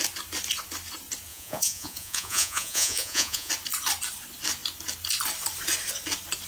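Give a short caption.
Close-up chewing of a mouthful of rice and stir-fried food, a dense, irregular run of sharp clicks and crunches.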